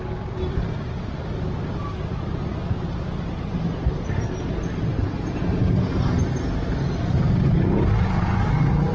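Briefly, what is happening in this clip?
Slow, dense scooter and car traffic: small motorbike engines running and revving close by.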